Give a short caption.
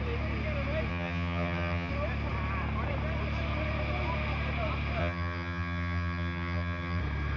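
Diesel engine of a fire appliance running steadily at constant speed, a low hum.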